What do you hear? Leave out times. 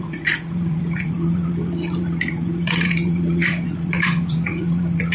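Steel spoon tapping and scraping against a small steel bowl while spice powders are stirred into water to make a masala paste, in irregular light clinks.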